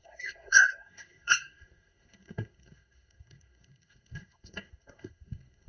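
Young puppies eating dry kibble from a steel bowl: two high-pitched puppy yelps about a half and one and a half seconds in, the first the longer and loudest, then scattered small clicks and crunches as they chew and nose the kibble.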